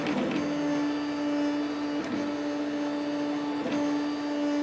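Robox 3D printer running, its stepper motors giving a faint steady hum that briefly shifts every second or two as the moves change.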